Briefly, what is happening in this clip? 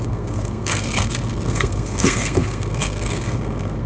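Clear plastic packaging bag around a paddle board fin crinkling as it is pulled open and handled, in short scattered rustles.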